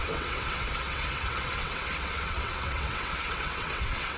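Bulleid Pacific steam locomotive No. 34067 standing with steam hissing steadily, over a low rumble.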